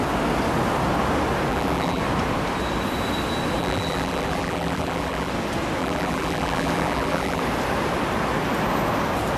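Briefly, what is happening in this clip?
Hong Kong double-decker tram running through city traffic, heard on board: a steady mix of the tram's running noise and road traffic.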